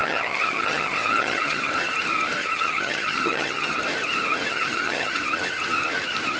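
Feeder-rod spinning reel being cranked steadily, its gears giving a continuous wavering whine as the line and feeder are wound in after the strike.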